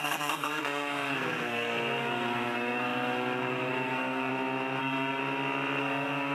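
Portable fire pump's petrol engine running at high revs as it pumps water into the attack hoses. Its pitch wavers and slides down about a second in, then holds steady.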